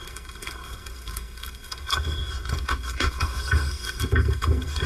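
Handling noise from a plastic detail sander as a hook-and-loop sanding sheet is pressed onto its pad and the tool is turned over in the hands. It is faint at first, then from about two seconds in comes a scatter of light clicks and taps, the sharpest two close together about three seconds in.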